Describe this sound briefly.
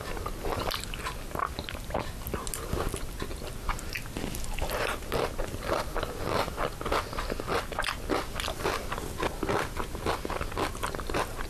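Close-miked eating by hand: steady chewing with many small crisp crunches and wet mouth sounds, from rice mixed with dal and crisp fried potato strips.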